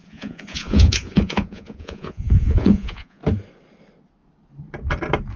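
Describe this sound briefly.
Black+Decker cordless drill drilling out the rivets on an aluminium light fixture, in two runs.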